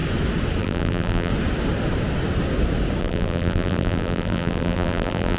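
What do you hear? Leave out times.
Surf breaking and washing up a sandy beach: a steady rushing noise, heaviest in the low end.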